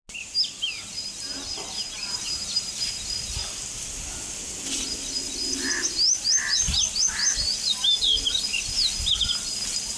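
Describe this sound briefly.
Several birds chirping outdoors, with many short, quick chirps overlapping throughout and a thin, steady high trill that stops and restarts a few times.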